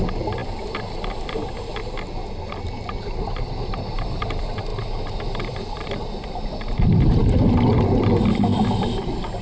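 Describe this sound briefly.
Underwater sound of a scuba diver's breathing.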